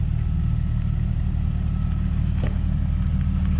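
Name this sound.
car engine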